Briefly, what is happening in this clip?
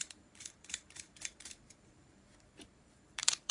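Small metal parts of an Ambassadeur 2500C baitcasting reel clicking and clinking as the reel is handled, in irregular sharp clicks with a few louder clacks.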